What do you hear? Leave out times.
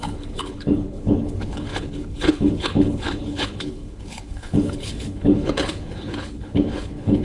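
Close-up crunching and chewing of frozen ice chunks coated in green powder, an irregular run of crisp crunches, with a metal spoon scraping and scooping in the bowl.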